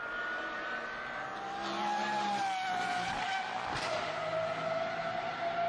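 Pagani Huayra R's naturally aspirated V12 at high revs on a race track: a loud, high, steady engine note that climbs slightly and peaks about one and a half to two and a half seconds in, then holds as the car pulls away.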